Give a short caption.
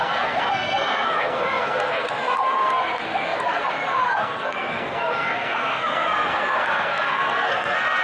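Crowd of spectators and athletes shouting and cheering on runners in a 4x400 m relay, many voices overlapping at once.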